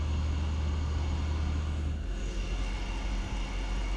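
YCM B8-SY CNC lathe running with its spindle turning while a right-handed roughing insert cuts a steel part dry. About two seconds in, the low hum shifts lower and a steady high whine comes in.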